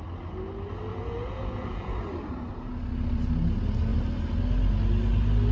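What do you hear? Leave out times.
Scania K230UB bus accelerating, its ZF automatic gearbox whining over a low engine drone that grows louder.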